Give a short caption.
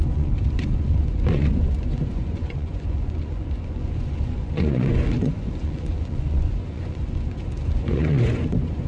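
Car cabin road noise, a steady low rumble.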